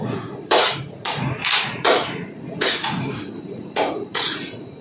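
Steel spoon clinking and scraping against a stainless steel plate while rice is scooped up: about seven or eight sharp, irregularly spaced clinks.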